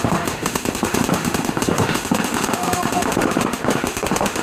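Paintball markers firing in rapid strings of more than ten shots a second, with several guns going at once in a continuous volley of sharp pops.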